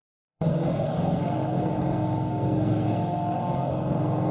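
Compact Diesel class pulling tractor's diesel engine running loud and steady, cutting in abruptly after about half a second of silence.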